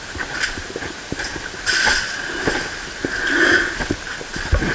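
Footsteps on a debris-covered floor, with scattered clicks and crunches underfoot and a few heavier knocks near the end.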